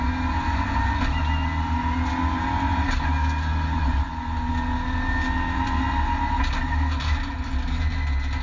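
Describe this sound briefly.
Renault Mégane N4 rally car's turbocharged four-cylinder engine heard from inside the cabin: running steadily while the car stands still.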